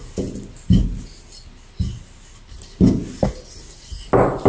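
Wooden rolling pin rolling out a thin round of malawah dough on a table, a soft thump and rub with each stroke, about eight irregular strokes that grow louder towards the end.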